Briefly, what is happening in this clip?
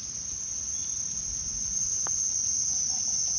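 Steady high-pitched insect chorus from the surrounding trees.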